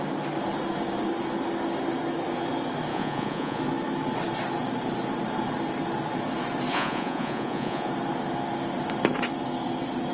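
Biomass gasification plant's electric motors and blowers running, a steady drone with several held humming tones. A brief hiss about six and a half seconds in and a single sharp click about eight and a half seconds in.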